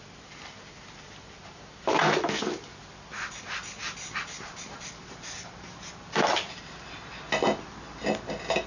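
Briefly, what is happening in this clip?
Scattered sharp knocks and clinks of a sand-casting moulding flask and metal hand tools being handled and set down while a mould is made up.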